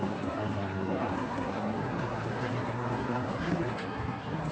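Street ambience: a steady rumble of traffic with faint murmuring voices from people standing in line.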